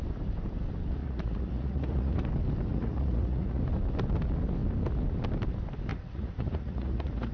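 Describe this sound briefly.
Heavy wind noise buffeting the microphone of a bike-mounted camera as it rides at race speed in a pack, a dense low rumble, with scattered sharp clicks and rattles throughout.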